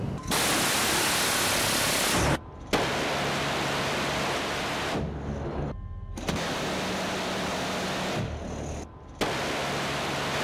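Shipboard rapid-fire gun firing in four sustained bursts of about two seconds each, every burst starting and cutting off abruptly.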